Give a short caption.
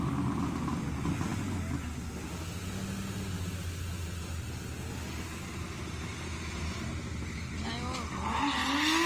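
A drift car's engine revving up and down over and over while its rear tyres spin and squeal.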